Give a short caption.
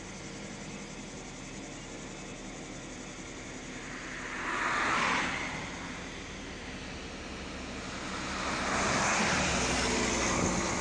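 Road traffic passing close by, two vehicles swelling up and fading away, over a steady running truck engine.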